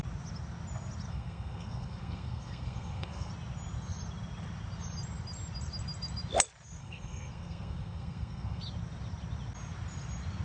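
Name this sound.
golf club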